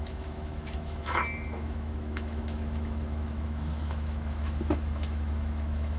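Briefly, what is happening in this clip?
Steady low background hum.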